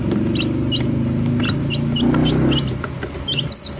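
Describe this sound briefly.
Week-old White Leghorn chicks peeping, a dense run of short high chirps, with sharp clicks of beaks pecking feed on the tray.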